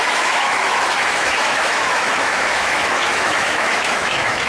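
Audience applauding, steady and loud, easing off slightly near the end.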